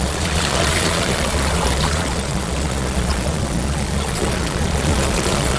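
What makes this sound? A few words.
waves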